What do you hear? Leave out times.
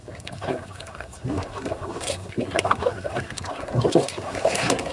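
Sea water slapping against the hull of a small outrigger boat, with irregular knocks and splashes and wind on the microphone.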